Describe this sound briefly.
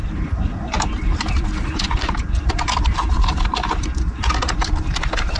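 Small screwdriver taking screws out of a Corsair K95 RGB Platinum keyboard's top plate: irregular sharp clicks, taps and scrapes of the tool against the screws and the exposed mechanical key switches, with hands handling the keyboard.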